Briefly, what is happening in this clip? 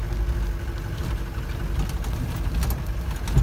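Car driving slowly on a snow-covered road, heard from inside the cabin: a steady low engine and road rumble.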